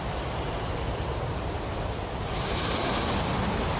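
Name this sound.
ambience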